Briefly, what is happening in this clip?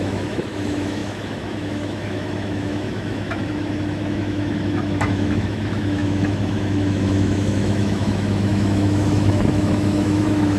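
Heavy diesel engines running steadily while a log loader unloads logs from a log-truck trailer.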